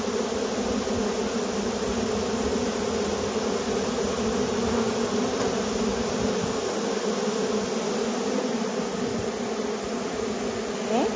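A large mass of honey bees, freshly poured from a package into a hive, buzzing with a low, even hum.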